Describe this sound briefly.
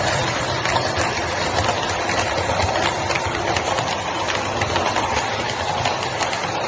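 Model freight train rolling past on the track: a steady rumble of wheels and motor, with scattered sharp clicks as the wheels cross rail joints.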